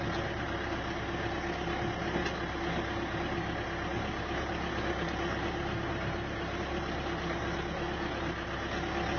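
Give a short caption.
Vehicle engine running steadily while driving, with an even drone throughout.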